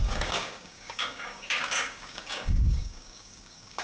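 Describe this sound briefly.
Metal door hasp and padlock being handled: scattered light clicks and metallic rattles.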